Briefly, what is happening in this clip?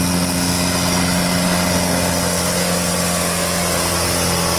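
Diesel engine of a farm tractor running at full throttle while pulling a weight-transfer sled, with a high whine that slowly falls in pitch as the load builds.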